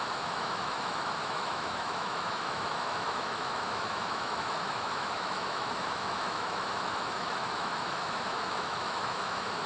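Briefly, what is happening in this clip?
Steady rush of flowing water, an even hiss with no distinct events.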